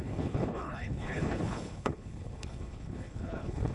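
Wind buffeting the microphone on a boat at sea, a steady low rumble, with a few sharp clicks and a brief voice about a second in.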